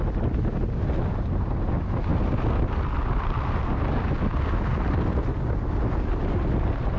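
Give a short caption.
Strong, gusty mountain wind buffeting the microphone: a loud, continuous rumble that swells and dips with the gusts. The wind is strong enough to threaten to knock a hiker off his feet.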